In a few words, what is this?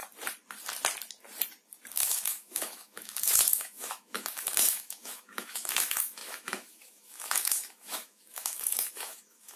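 slime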